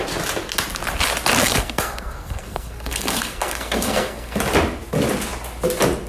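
Handling noise from a phone being carried and jostled down a wooden staircase: irregular rubbing and crinkling on the microphone, broken by sharp knocks.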